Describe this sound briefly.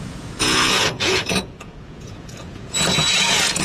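Metalworking on a small steel bracket.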